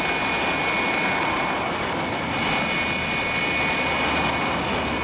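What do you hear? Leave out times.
Boeing 737's CFM56 jet engines.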